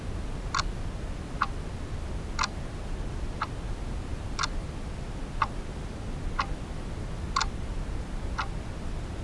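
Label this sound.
clock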